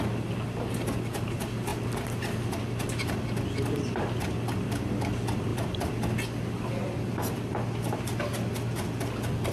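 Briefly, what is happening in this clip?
Chef's knife chopping vegetables on a plastic cutting board: quick, uneven knocks of the blade on the board throughout, over a steady low hum.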